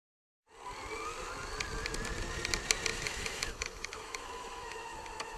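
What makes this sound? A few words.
RC car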